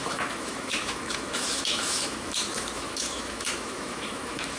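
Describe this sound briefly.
Close-up eating sounds of two people eating chicken curry and rice with their hands: chewing and mouth smacks in an irregular run of short, sharp clicks, with fingers working food on a plastic plate.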